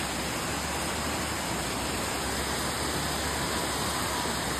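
Fast-flowing glacier-melt stream rushing at a water crossing: a steady, even rushing noise.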